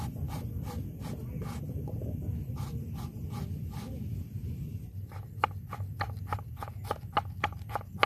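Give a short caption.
A large knife slicing and chopping a small red onion on a wooden cutting board.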